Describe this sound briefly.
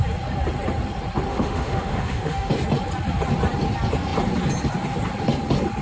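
Narrow-gauge passenger train running, heard from a carriage window: a steady rumble with irregular clicks and knocks from the wheels over the track, and a thin steady whine held above it.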